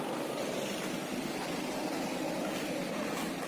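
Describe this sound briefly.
Skateboard wheels rolling on a concrete bowl, a steady grinding rumble broken by a few sharp clacks of the board.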